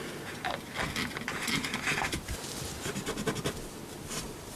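Small tool scratching and rubbing sticker residue off the top of a chip on a circuit board. There is a sharp click about a second in, a run of scratchy strokes just after, and lighter, quicker strokes later.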